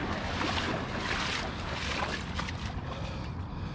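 Continuous splashing and sloshing of floodwater as a person and bike push through it, with irregular splashes throughout.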